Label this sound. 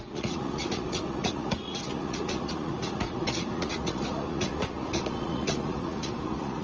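spatula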